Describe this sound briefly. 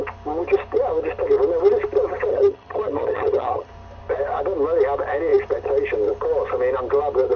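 Speech only: a person talking at length over a narrow, phone-quality line.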